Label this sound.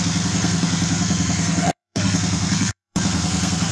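engine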